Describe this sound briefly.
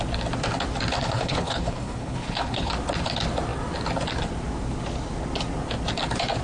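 Typing on a computer keyboard: faint, quick, irregular key clicks with brief pauses between runs of keystrokes.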